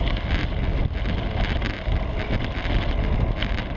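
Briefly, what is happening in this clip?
Trek mountain bike rolling fast over a dirt singletrack, heard from a seat-post-mounted action camera: steady wind rush on the microphone mixed with the rumble of the tyres and frequent small rattles and knocks from the frame.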